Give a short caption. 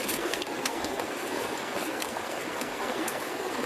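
Running water of a stream.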